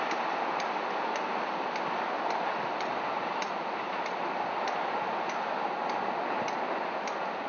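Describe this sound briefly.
Stationary diesel passenger trains idling at a crossing loop: a steady mechanical hum that eases slightly.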